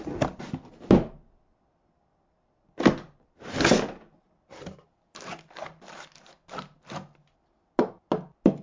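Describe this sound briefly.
Cardboard toy packaging being unboxed.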